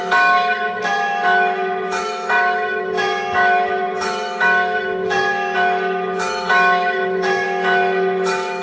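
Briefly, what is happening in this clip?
Church bells ringing a death knell (glas), heard from inside the belfry: the large swinging bell, Charlotte-Catherine, accompanies two smaller bells that are tolled in alternation.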